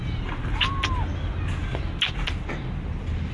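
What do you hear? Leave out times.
Kitten mewing over and over in short, high-pitched calls, with a few lower, fuller meows among them. Several sharp clicks fall between the calls.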